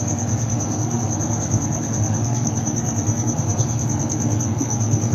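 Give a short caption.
Insects trilling.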